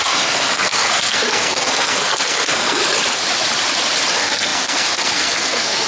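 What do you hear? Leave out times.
Shallow stream running over stones.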